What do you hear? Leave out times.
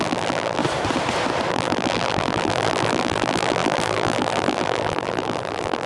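Fireworks finale.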